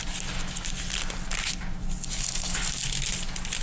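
Thin Bible pages rustling and crinkling as they are leafed through in quick, irregular flurries, over a steady low hum.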